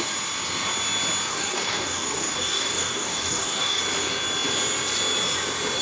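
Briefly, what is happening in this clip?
Chesapeake & Ohio 1309, a Baldwin-built 2-6-6-2 articulated Mallet steam locomotive, working along the track.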